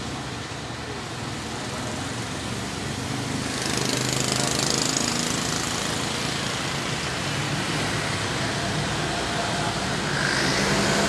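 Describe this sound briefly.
Street traffic: vehicle engines running and passing, in a steady hum with a few swells.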